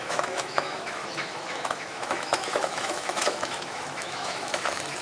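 Egg omelette frying in hot oil in a pan: a steady sizzle with frequent sharp crackles and pops.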